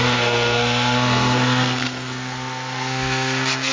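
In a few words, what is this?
fire pump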